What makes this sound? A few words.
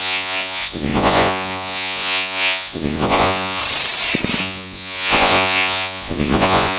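fireworks cake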